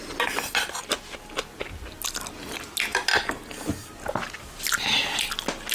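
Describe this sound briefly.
Close-miked mukbang eating sounds: chewing and crunching food.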